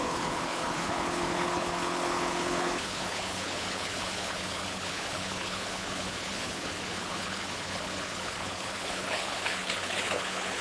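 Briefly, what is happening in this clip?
A small boat's motor running steadily under a hiss of water and wind.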